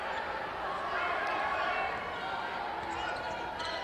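Gymnasium game sound during a high school basketball game: a basketball bouncing on the court under a steady background of crowd noise and faint voices.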